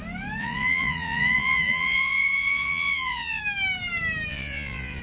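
A siren wails: it rises over about a second, holds with a slight wobble, then falls slowly in pitch over the last couple of seconds. Motorcycle and trike engines run low underneath.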